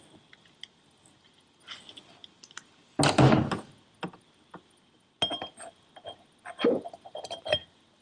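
Small metal turbocharger parts clinking and clicking against the bearing housing as they are handled and fitted. One louder clink about three seconds in, then a run of light clicks in the second half.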